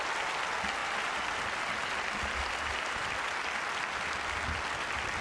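Loud, steady rush of wind over the camera's microphone and skis hissing on the snow during a fast downhill ski run, with irregular low buffeting thuds from the wind.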